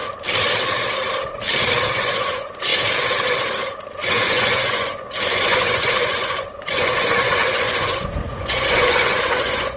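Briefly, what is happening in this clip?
Wood lathe spinning a large cylindrical wooden blank while a hand-held turning tool cuts into it, a loud shaving, rasping sound over the lathe's steady hum.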